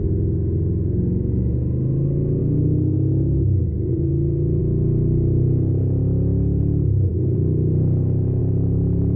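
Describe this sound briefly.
Yamaha XT600 K's air-cooled single-cylinder four-stroke engine running under way.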